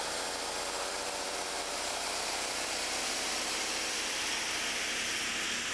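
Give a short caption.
SENNEBOGEN 875 E crawler material handler running steadily, its engine and hydraulics working the boom and scrap grapple.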